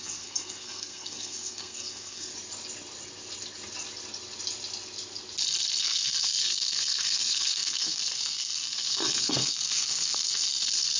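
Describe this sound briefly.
Flour-coated halwa fish (pomfret) frying in hot oil in a pan, a steady crackling sizzle.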